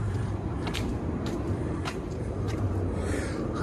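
Steady low hum of outdoor city background noise, with a few faint ticks.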